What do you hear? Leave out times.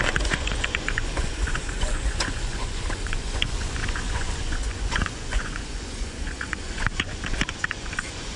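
Wind rumble on the microphone and road noise from a ride on an electric kick scooter in city traffic.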